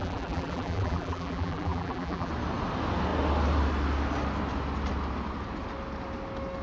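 Street traffic noise: a steady rumble of engines and tyres, with a deep vehicle rumble swelling louder about three and a half seconds in and then fading.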